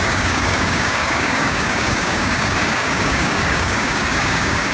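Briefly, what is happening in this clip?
Flash-flood torrent of muddy water and debris rushing down a hillside: a loud, steady, unbroken rush of water.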